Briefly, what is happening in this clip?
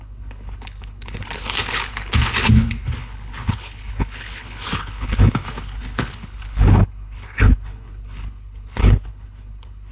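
Plastic snack wrappers and a cardboard chocolate box crinkling and rustling as they are handled and set down, in several bursts.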